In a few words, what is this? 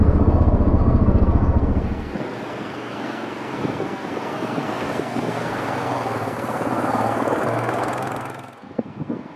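ATV engine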